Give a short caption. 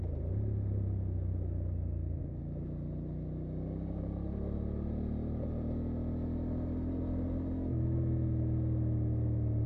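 2023 Honda Transalp XL750's 755 cc parallel-twin engine pulling hard through the gears on a gravel road. Its pitch climbs in each gear and drops at each shift.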